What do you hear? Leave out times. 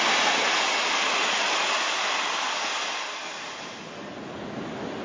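Locomotive-hauled passenger carriages rolling past on the rails, the wheel and track rumble dying away as the train moves off.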